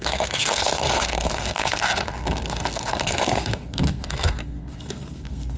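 Plastic wrapper of a Panini Prizm cello pack of trading cards being torn open and crinkling, a dense crackle for about four seconds that then drops to faint rustles.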